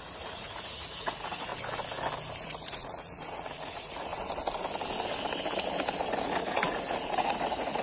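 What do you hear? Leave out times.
Toy RC truck's small electric motor and gears running as it crawls over rough, gritty dirt, with scattered small crunches from the tyres, over a steady high hiss.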